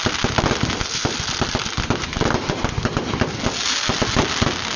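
Fireworks display: a dense, unbroken run of rapid bangs and crackles as aerial shells burst into showers of sparks, over a steady high hiss.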